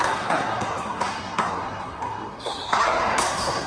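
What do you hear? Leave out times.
Handball rally: the rubber handball is struck by hand and slapped against the wall and floor, giving sharp cracks with a long echo.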